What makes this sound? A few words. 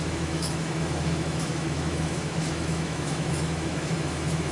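air blow gun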